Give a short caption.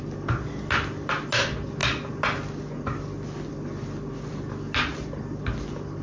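Rolling pin working pastry dough on a glass worktop: scattered sharp clicks and taps.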